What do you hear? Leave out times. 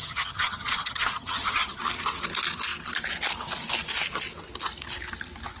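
Marmots crunching and gnawing a carrot close to the microphone.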